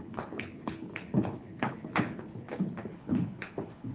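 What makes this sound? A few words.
footsteps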